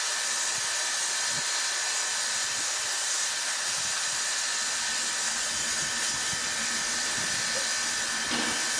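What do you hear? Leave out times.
Steam locomotive standing and hissing steam steadily. Three short sharp knocks come through the hiss, as a hand-thrown track switch is worked.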